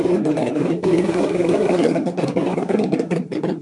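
A hand trowel scraping across cement mortar on a concrete floor: one continuous rough scrape that stops just before the end, then resumes briefly.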